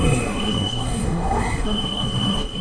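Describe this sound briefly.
R142 subway car running, heard from on board: a steady low rumble.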